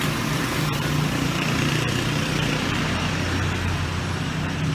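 Street traffic: a motor vehicle's engine running close by with a steady low hum, a little louder from about a second in.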